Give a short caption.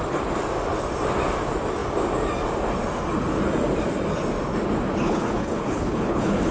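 Moscow metro train heard from inside the passenger car.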